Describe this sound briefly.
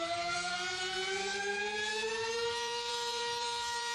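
Emergency-alert siren played in reverse.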